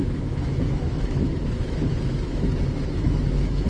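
Steady low rumble of a car driving on a wet road in the rain, heard from inside the cabin.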